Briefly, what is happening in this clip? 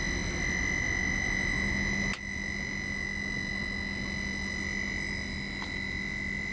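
Handheld roof seam welding machine running along a metal roof seam: a steady high-pitched whine over a rough buzzing.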